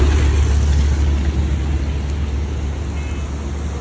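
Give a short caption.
Steady rush of the flooded Indus River churning past the Sukkur Barrage.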